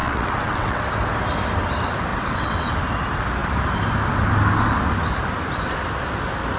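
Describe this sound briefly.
Common kingfisher giving short, high, thin "chii" calls.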